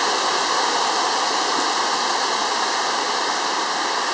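Steady rush of a storm-swollen brook in flood, its water moving fast.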